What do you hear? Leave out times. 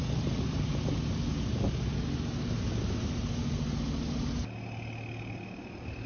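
Airboat engine and propeller running steadily as the boat cruises through floodwater.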